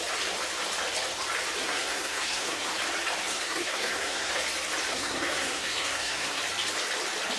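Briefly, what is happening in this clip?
A steady stream of water pouring into a fish tank, a continuous splashing and trickling at the surface.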